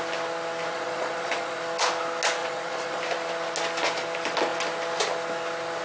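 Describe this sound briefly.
Scattered soft clicks, taps and rustles from hands working the stiff face of a lynx pelt through as it is flipped on a wooden board.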